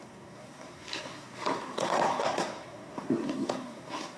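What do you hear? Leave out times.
Someone biting into and chewing a rice-paper fresh spring roll dipped in sauce.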